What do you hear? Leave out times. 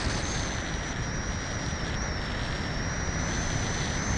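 Steady rush of wind over the onboard keychain camera of a Cularis RC glider in flight.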